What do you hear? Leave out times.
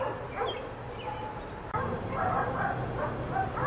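Several dogs barking over and over, the barks overlapping, with some higher yips.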